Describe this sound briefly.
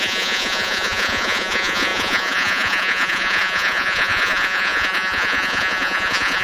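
The sawmill's belt-driven stationary engine running steadily at idle, an even mechanical drone with a fast firing rhythm and no sawing.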